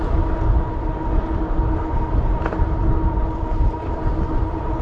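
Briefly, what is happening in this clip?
Electric bike riding at a steady speed of about 17 mph: a steady motor whine over a low wind rumble on the microphone.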